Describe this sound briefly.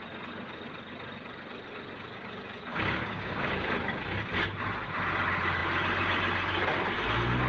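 REO 6x6 truck's engine running steadily.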